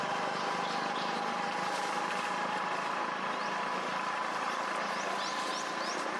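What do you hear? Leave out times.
Outdoor ambience.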